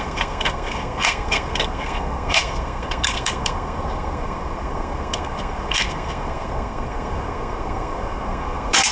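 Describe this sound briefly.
Crosman M417 multi-pump .177 air rifle being shot.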